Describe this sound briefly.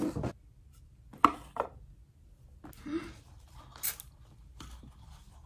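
Paper and cardboard rustling as a small white jewelry box is taken out of a paper gift bag and its lid opened.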